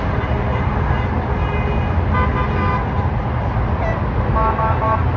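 Vehicle horns honking in short beeps from a passing convoy of trucks and cars, over a steady low rumble of highway traffic. A few beeps come about two seconds in, then a quick run of about four more near the end.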